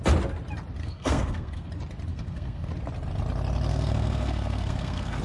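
Two car doors slam shut about a second apart, then a car engine runs with a low rumble whose pitch slowly rises and falls.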